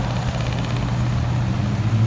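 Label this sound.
ship engine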